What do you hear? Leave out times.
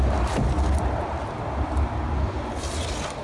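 Rear door of a Kia Opirus sedan being opened.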